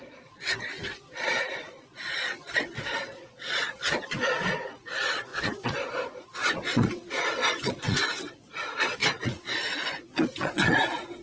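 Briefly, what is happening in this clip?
A man panting hard during a set of box jumps, with repeated thuds of his feet landing.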